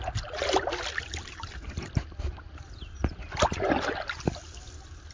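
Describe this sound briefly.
Hooked carp splashing and thrashing in shallow pond water as it is pulled to the bank, in irregular bursts of splashing. A chicken clucks at intervals.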